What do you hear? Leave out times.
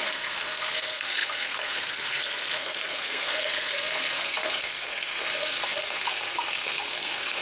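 A 1999 Cisa toilet flushing and its tank refilling through an old float-ball ballcock valve.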